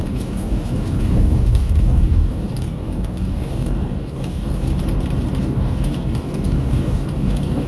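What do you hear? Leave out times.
Rainy-weather outdoor ambience.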